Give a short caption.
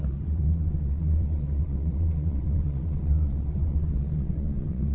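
Steady low rumble of a car driving, engine and tyre noise heard inside the cabin.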